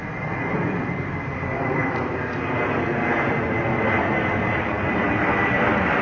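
Jet airliner flying low overhead: its engine noise grows steadily louder, with a high whine that slowly drops in pitch as it passes.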